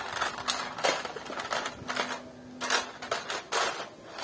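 LOZ mini bricks clattering as a hand rummages through them in a plastic tub. The sound is an irregular run of sharp clicks and rattles.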